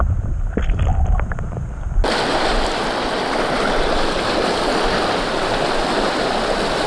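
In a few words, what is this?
creek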